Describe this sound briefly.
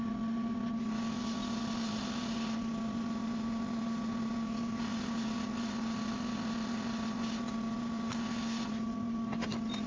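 Hot-air rework station blowing, a steady low hum with an airy hiss that comes and goes, during chip rework on a logic board.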